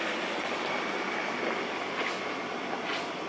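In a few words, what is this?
ambience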